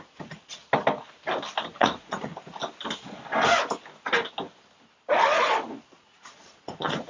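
A hard-shell suitcase being closed and handled on a cardboard box: a run of scrapes, rubs and small knocks of the shell, with two longer rasping strokes about three and a half and five seconds in.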